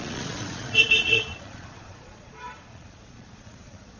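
A vehicle horn toots three times in quick succession about a second in, over steady street traffic noise, followed by a fainter, shorter beep a little later.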